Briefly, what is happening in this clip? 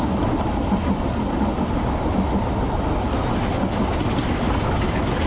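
Vintage Manx Electric Railway tramcar running along its narrow-gauge track, heard from on board: steady running noise of wheels on rails, unbroken throughout.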